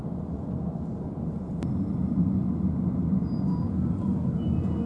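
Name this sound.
train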